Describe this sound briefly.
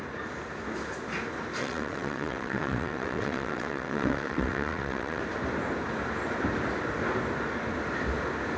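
Interior noise of a moving R62A subway car on the 1 train: a steady rumble and hiss of wheels on rail with scattered knocks from the track.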